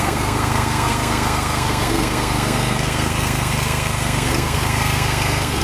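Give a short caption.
Small engine of an A23M mini excavator running steadily while the machine digs with its bucket.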